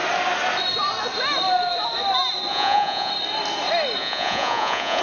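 Wrestling shoes squeaking on the mat in short rising and falling chirps as two wrestlers scramble, over indistinct voices in a large hall and a faint steady high whine.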